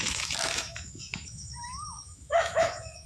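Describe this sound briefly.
A dog barking a few times, faint.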